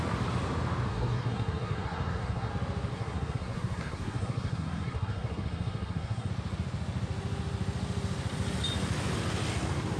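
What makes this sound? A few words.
motor vehicle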